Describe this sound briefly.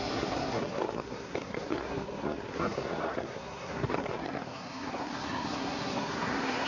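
Loud wind buffeting the microphone of a moving motorcycle, over the bike's engine.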